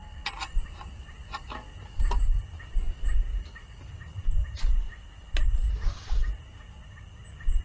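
Thin metal panels of a folding firebox stove clicking and clanking as they are unfolded and slotted together, about ten sharp clicks and knocks with dull handling thumps, the busiest stretch between about two and six seconds in. A steady high-pitched night chorus runs underneath.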